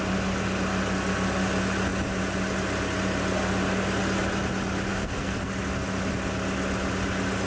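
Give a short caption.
Heavy machinery at work: a telehandler's diesel engine running.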